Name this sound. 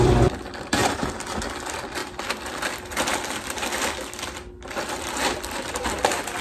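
garage door opener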